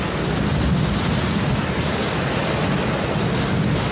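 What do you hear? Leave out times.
Steady heavy rain with rolling thunder.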